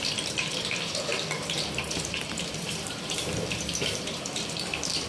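Cumin seeds sizzling in hot cooking oil: a steady hiss speckled with many small crackles and pops.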